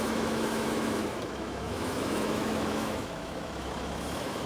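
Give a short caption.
Skid steer's diesel engine running, with its load changing.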